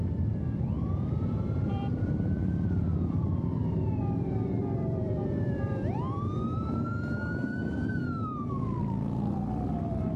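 Fire engine's mechanical siren winding up quickly and then coasting slowly down, twice, over the low rumble of motorcycles riding past. A short horn toot sounds about one and a half seconds in.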